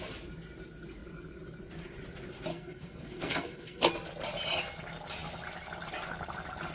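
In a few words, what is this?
cooking fire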